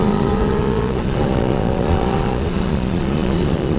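Honda CBR1000RR Fireblade's inline-four engine pulling under acceleration, its note rising gently in pitch with a short break about a second in, then steadier. Heard through a helmet-mounted microphone, with heavy wind noise.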